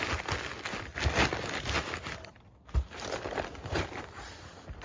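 Crumpled paper rustling and crinkling as it is pressed into a cardboard box, with one dull thump about three seconds in as the cardboard flaps are folded down, then quieter rustling.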